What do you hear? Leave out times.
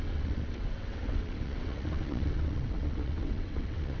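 Subaru Impreza driving over a rough gravel road: a steady low rumble of tyres and engine, with a few faint ticks of gravel.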